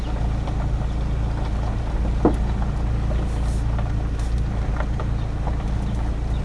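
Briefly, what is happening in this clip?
Car engine running at a crawl, heard from inside the cabin: a steady low hum.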